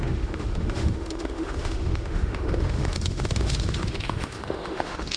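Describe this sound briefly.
Wind buffeting the microphone while skating.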